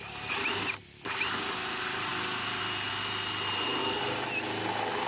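Ryobi cordless drill running in reverse with a 2 3/4-inch bi-metal hole saw, cutting through a PVC downspout channel. It eases off briefly about half a second in, then runs steadily and stops near the end as the hole is finished. Reversing lets the cutout drop into the channel instead of jamming in the saw.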